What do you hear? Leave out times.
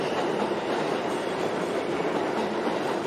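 An R160A subway train (Alstom-equipped) pulls out of the station.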